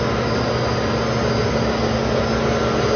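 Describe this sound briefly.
Noodle-extruding machine running with a steady electric motor hum and whir.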